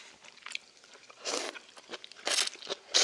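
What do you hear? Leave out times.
Ramen noodles slurped up from the bowl, with chewing and small clicks in between.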